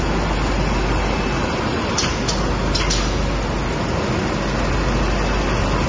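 High-speed paper coffee filter bag making machine running at full production, a steady dense mechanical clatter and hum. Two short hisses come about two and a half seconds in.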